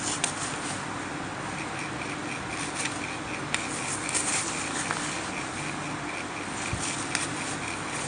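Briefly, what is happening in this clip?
Hand-sewing a zipper into a fabric bag lining: irregular soft rustles and scrapes of fabric and thread being drawn through by a needle, over a steady background hum.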